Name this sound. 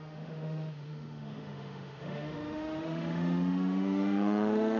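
race car engine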